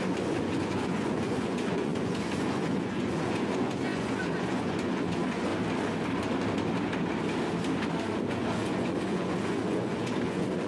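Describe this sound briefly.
Potato grading line running: the shaken wire-mesh screen grader and belt conveyors make a loud, steady rattling clatter as potatoes tumble over the mesh.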